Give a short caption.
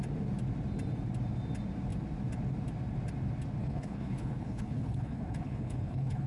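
Slow street traffic heard from inside a car's cabin.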